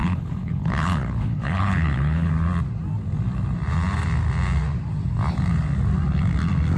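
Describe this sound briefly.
Several pit bike engines racing around a dirt track, revving up and down and overlapping as the bikes accelerate, back off and jump.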